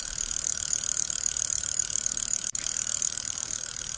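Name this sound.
fidget spinner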